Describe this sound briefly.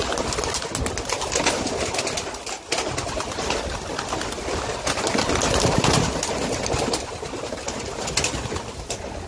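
A flock of young racing pigeons cooing.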